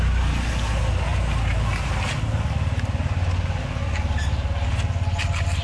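A motor engine running with a low, pulsing rumble that swells and eases twice. A few sharp clicks sound near the end.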